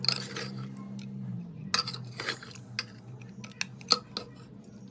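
Metal spatula stirring thick meat curry in a pot: irregular scrapes and sharp clicks of metal on the pot, the loudest about two seconds and four seconds in.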